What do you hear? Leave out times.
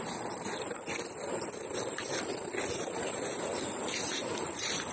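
Riverside ambience: a steady rush of flowing river water under a high, steady insect buzz, with a few short chirps scattered through.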